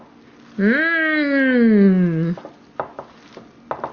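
Hands tossing and squeezing oiled spaghetti squash strands in a ceramic dish, with soft wet squishing and short clicks. About a second in, a voice holds one long wordless note for nearly two seconds, rising briefly and then sliding slowly down.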